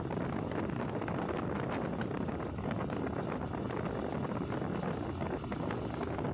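Steady wind rushing over the microphone of a moving motorcycle, with the motorcycle running underneath.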